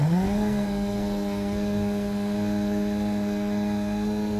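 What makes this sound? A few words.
chainsaw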